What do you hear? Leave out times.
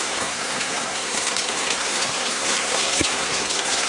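Rain falling steadily on a garden and window: a dense, even patter of drops.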